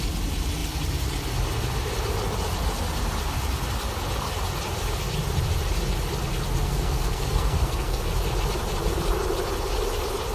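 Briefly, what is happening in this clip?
Simulated thunderstorm: a steady rain-like hiss over a continuous deep rumble.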